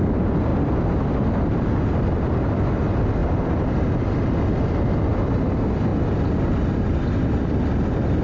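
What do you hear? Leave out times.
Motorcycle riding along, engine and wind noise on the action camera, loud and steady throughout.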